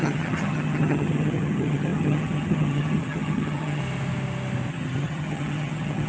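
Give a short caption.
Tata Hitachi EX210LC excavator's diesel engine running steadily, its note stepping up and down as the hydraulics work the arm.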